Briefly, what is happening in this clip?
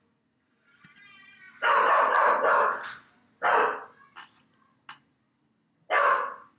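A dog barking loudly in four irregular bursts.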